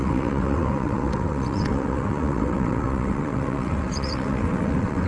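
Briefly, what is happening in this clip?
Steady wind buffeting the microphone, a rough, even rumble with no letup.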